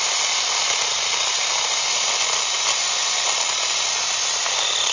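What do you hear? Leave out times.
BeiHong 6-inch battery-powered mini chainsaw running steadily, its chain cutting through a lemon tree branch.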